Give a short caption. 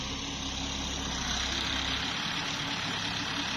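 Farm tractor engine running steadily as it drags a land-levelling blade over loose soil, levelling a dirt plot.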